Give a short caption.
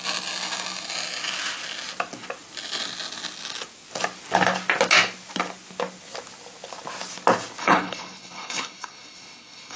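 A small cardboard box being handled and its seal worked open with a small knife.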